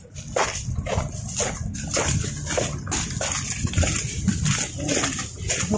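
Footsteps crunching on a dry dirt path strewn with dead leaves and twigs, several people walking, in an irregular run of short crunches. A steady high-pitched buzz runs behind them.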